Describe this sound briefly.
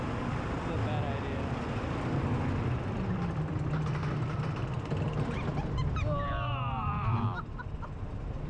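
Wild mouse roller coaster car running along its track: a loud, steady rumble of the wheels with wind noise on a rider-held camera.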